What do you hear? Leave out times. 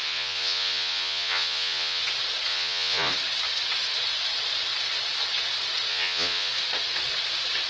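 Sausages sizzling steadily in a frying pan on medium heat as their casings brown. A few sharp clicks sound over the sizzle.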